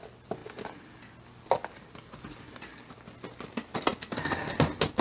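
Baking soda poured from its cardboard box into an empty plastic grated-Parmesan jar: faint scattered taps and clicks of box against jar, thickening into a soft pattering rustle from about three and a half seconds in.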